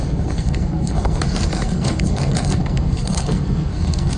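Scattered light crinkles and taps as a kitten bats at a dangling cardboard toy, its plastic cone collar and paws brushing cardboard and plastic, over a steady low background hum.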